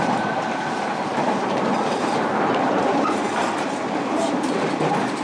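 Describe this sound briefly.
Running sound of a JR Kyushu 305 series electric train heard from inside a motor car: a steady rolling rumble.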